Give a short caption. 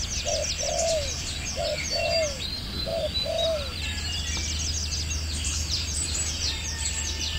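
Rural birdsong ambience: many small birds chirping steadily.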